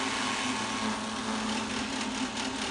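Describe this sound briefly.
Motor-driven chaff cutter (forage chopper) running steadily and chopping grass stalks fed into it for cattle feed. The whine shifts a little in strength as armfuls of stalks go through.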